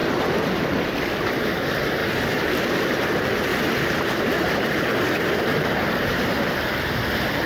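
Steady rushing of the fast-flowing Ganges, an even roar of water with no breaks.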